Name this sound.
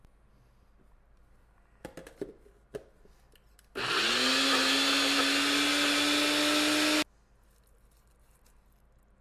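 blender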